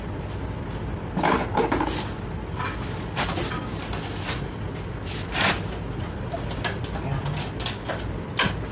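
Scattered metallic clicks and knocks of hand tools and loosened parts as a small gasoline generator engine is taken apart, the loudest knock about a second in and others near the middle and end.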